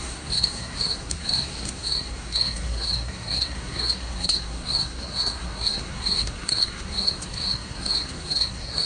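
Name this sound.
cricket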